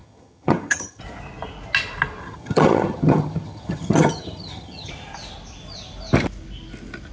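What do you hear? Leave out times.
Metal engine parts knocking and clinking as a small single-cylinder motorcycle engine is taken apart.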